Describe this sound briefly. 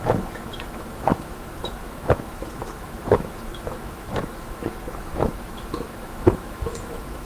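A man gulping down drinkable yogurt from a pitcher in one continuous chug.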